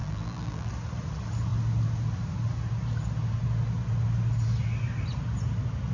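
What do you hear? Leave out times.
Steady low rumble of road traffic.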